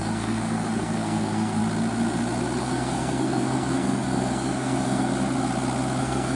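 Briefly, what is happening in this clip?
Mahindra 475 DI tractor's four-cylinder diesel engine running steadily as it pulls a disc plough.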